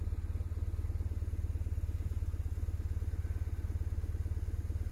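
A motor running steadily with a low, rapid, even throb.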